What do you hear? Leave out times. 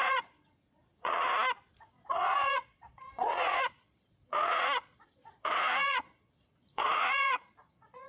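Free-range rooster, held in a person's hand, squawking over and over.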